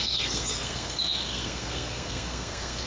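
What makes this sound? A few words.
bird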